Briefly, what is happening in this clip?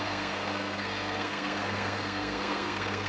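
Old woodworking lathe driven by a split-phase induction motor, running under power with a steady motor hum over a loud, rough mechanical rattle of the spindle and pulleys.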